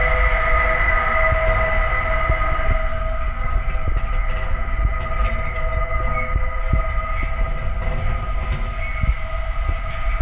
Tallinn, Baltijaam billboard pole - Tallinn, Baltijaam billboard pole (recorded w/ kessu karu)
hidden sound, resonance inside a metal support pole for an advertising billboard outisde Tallinns main train station